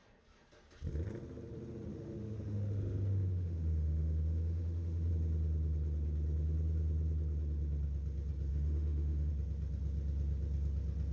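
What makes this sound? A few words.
truck engine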